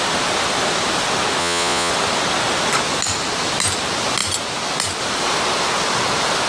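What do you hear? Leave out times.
Steady rush of flowing stream water, with a few sharp clicks and knocks.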